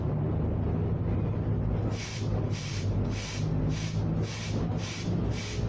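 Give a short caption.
Nitrogen from a cylinder blown through an air conditioner's copper refrigerant tubing to flush out debris: a loud, steady gas hiss, let out in repeated blasts.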